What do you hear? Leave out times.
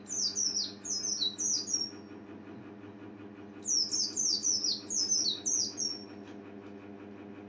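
Oriental white-eye singing.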